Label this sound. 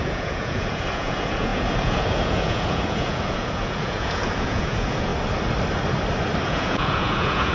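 sea waves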